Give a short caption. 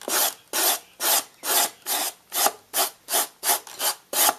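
Coarse abrasive disc rubbed by hand back and forth across expanded polystyrene foam, smoothing the slab flat.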